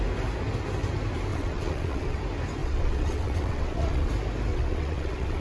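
Freight train of steel-coil flat wagons rolling past: a steady low rumble of wheels on rails, with a few faint clicks near the middle.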